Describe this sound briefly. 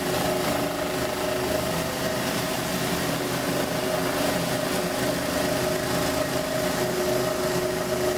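Scroll saw running and cutting a wooden blank along a curved traced line: a steady motor hum over the hiss of the blade in the wood.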